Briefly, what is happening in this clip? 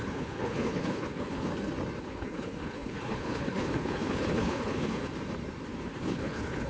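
Freight cars, BNSF covered hoppers, rolling past: a steady noise of steel wheels on the rails.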